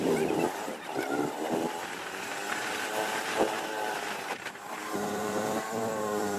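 A small vehicle engine running, its pitch wavering, then steadier and fuller for the last two seconds or so.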